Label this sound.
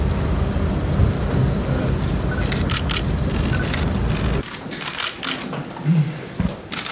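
wind noise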